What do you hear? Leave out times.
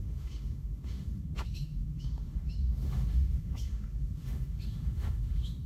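Birds chirping in short, repeated high calls over a steady low rumble.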